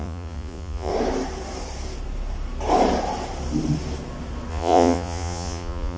Sound when combing hair